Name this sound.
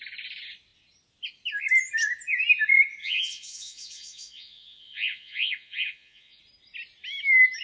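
bird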